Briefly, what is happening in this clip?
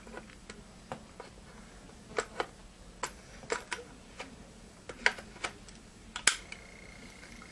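Irregular sharp metal clicks and taps as a Mossberg 500 shotgun's trigger group is worked into the receiver during reassembly, with a few louder clicks scattered through.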